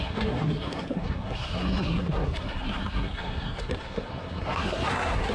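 Wind on the microphone and water washing around a small ski-boat on the open sea, a steady rumbling noise with scattered small ticks and a brief louder gust about four and a half seconds in.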